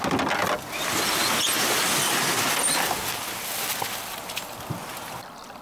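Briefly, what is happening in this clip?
Metal jon boat being shoved off a brushy bank into the water.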